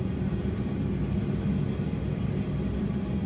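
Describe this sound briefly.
Cabin noise inside a Bombardier CRJ200 climbing out after takeoff: the steady, even drone of its rear-mounted GE CF34 turbofan engines and the airflow past the fuselage, heavy in the low end with a strong low hum.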